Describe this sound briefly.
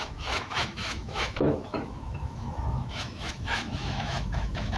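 Round paintbrush scrubbing paint onto a lampshade: many short, scratchy bristle strokes.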